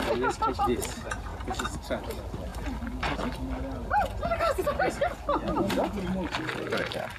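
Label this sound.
voices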